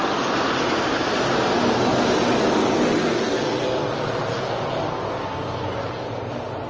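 Rally car passing fast on a gravel road: engine and tyres on gravel grow loud, peak about two and a half seconds in, then slowly fade as it moves away.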